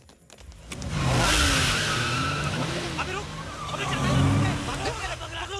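Car engine revving hard with tyres screeching, starting about half a second in and staying loud for several seconds before easing near the end.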